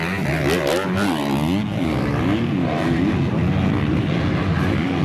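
250cc four-stroke motocross bike engines revving hard and backing off over and over, the pitch rising and falling about every half second as the riders work the throttle, several bikes overlapping.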